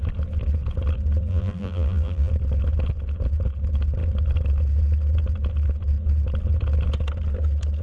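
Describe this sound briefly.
Wind buffeting the microphone of an action camera mounted on a mountain bike as it rides a dirt trail, a steady low rumble. Over it comes a constant clatter and rattle of the bike and camera mount jolting over bumps.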